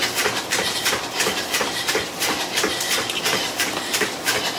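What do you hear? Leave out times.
Bare feet landing on a foam floor mat during fast high knees.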